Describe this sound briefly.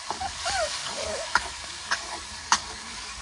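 Food sizzling as it fries in a pan, with a steady hiss.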